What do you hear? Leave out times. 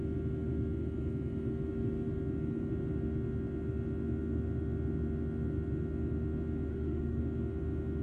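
Cabin noise of a Boeing 737-800 climbing after takeoff: the CFM56-7B turbofan engines give a loud, steady drone mixed with airflow noise, with several constant humming tones held throughout.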